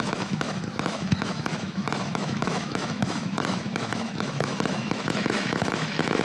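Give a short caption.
Aerial fireworks going off.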